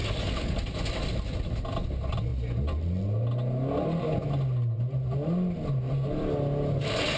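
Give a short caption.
A VW Golf rally car's engine, heard from inside the cabin, run hard on a gravel stage. It holds a high, steady pitch that steps between gears, with a constant rush of gravel and road noise.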